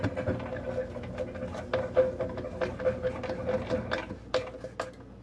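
Torx screwdriver turning a screw down into the plastic sump cover of a dishwasher: a quick run of clicks and small squeaks that stops about four and a half seconds in, with two sharper clicks near the end.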